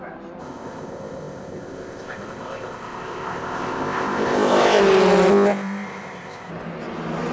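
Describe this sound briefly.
TCR touring cars, turbocharged two-litre four-cylinder race cars, passing at speed one after another down the straight.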